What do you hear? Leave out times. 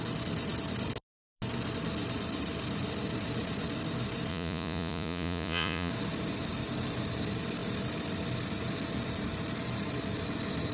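Laser engraving machine running as it burns a design into cork: a steady machine hum with a constant tone and a high whine.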